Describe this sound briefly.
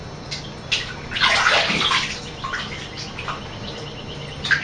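Bathwater splashing and sloshing in a bathtub as people wash their faces and hair by hand, in several separate splashes.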